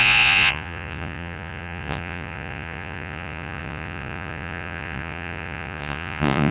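Stanley CS06 hydraulic chainsaw running loud as it finishes a cut through a log, cutting off about half a second in. A steady low hum from the Bobcat engine idling, which drives the saw's hydraulics, is left underneath. Two short loud bursts come near the end.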